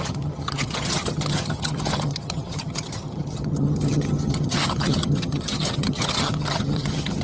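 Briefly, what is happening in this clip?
Plastic and foil groundbait packets crinkling and crackling as they are handled and tipped out over a bowl of dry bait, in irregular bursts. A steady low rumble runs underneath.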